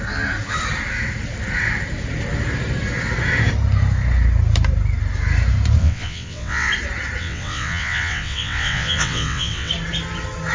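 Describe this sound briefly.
Crows cawing repeatedly, with a few sharp taps of a knife and rolling pin on a stone board.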